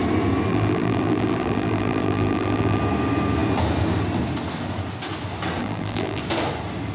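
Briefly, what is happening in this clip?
Heil Half Pack Odyssey front-loader garbage truck running, its hydraulics working the forks to pick up a steel dumpster and raise it overhead.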